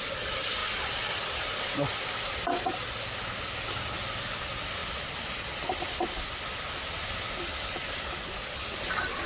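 Tomatoes frying in oil in an aluminium pressure cooker on a gas stove, giving a steady sizzle. A steel spoon knocks against the pot a few times as potatoes and peas are stirred in.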